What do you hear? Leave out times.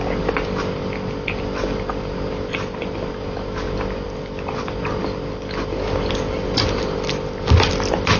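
Close-miked mouth sounds of someone eating noodles.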